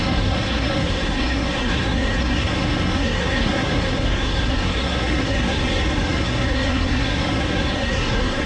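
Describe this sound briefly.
Quadcopter drone's propellers humming steadily in flight, a level whine made of many even tones over a low rumble.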